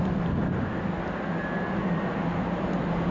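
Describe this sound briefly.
Airbus A350's Rolls-Royce Trent XWB turbofan engines on final approach, a steady jet rumble and roar.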